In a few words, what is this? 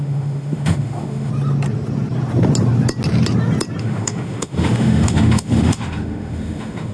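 wheel hub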